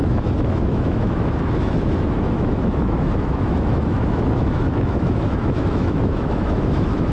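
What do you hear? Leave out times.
Steady road noise of a car driving along a multi-lane city highway: an even, low tyre-and-engine rumble with wind, unchanging throughout.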